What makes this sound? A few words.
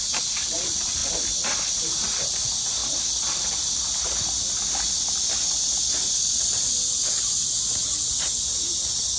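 cicada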